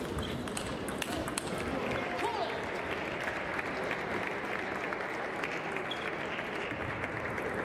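Table tennis ball clicking off bats and table in a fast rally for about the first two seconds, then spectators applauding, with voices chattering in the hall behind.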